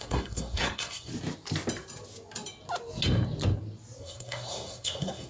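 Scattered knocks, clatter and rubbing, with the loudest a sharp thump about three seconds in.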